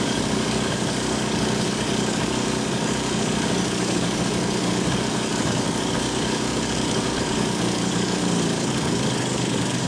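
Yamaha Jog scooter's 50 cc two-stroke engine running steadily with its air filter off while the carburettor adjusting screws are set, so that it keeps running without the throttle held open.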